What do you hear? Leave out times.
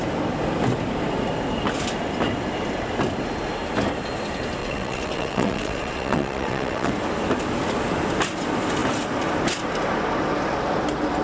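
A train hauled by Class 47 diesel locomotives approaches and passes close by.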